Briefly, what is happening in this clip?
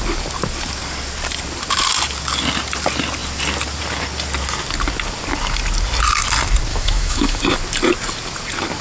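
People chewing and crunching crispy fried food eaten by hand.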